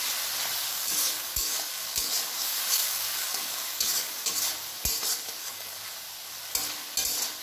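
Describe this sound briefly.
A flat metal spatula stirring and scraping a thick mustard and green-chilli paste frying in mustard oil in a kadai, over a steady sizzle, with irregular clicks of the spatula against the pan. The spice paste is being sautéed (kosha) until it cooks down.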